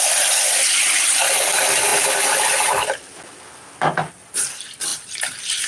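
Kitchen tap running water into a large pot of red lentils for about three seconds, then shut off suddenly. A knock follows about a second later, then soft, irregular splashing as the lentils are washed in the water.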